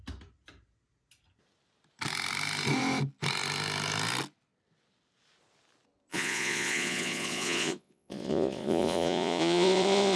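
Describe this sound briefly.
Stihl gas chainsaw crosscutting through a log, its engine running steadily under load.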